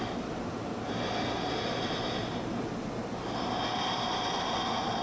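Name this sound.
breathing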